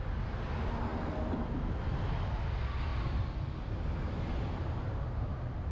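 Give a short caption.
Road traffic noise with wind rumbling on the microphone.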